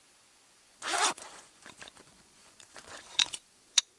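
The zipper on a canvas pouch is pulled open in one quick stroke about a second in. A few light clicks and clinks follow as gear is taken out of it.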